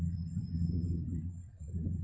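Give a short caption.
A coin scraping the latex coating off a paper scratch-off lottery ticket on a table, in bursts of rapid rubbing strokes with short pauses.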